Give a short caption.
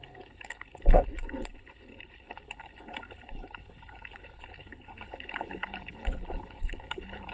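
Underwater sound picked up by an action camera held below the sea surface: muffled water sloshing and irregular low thumps as the swimmer moves the camera, with scattered small clicks and a faint steady hum.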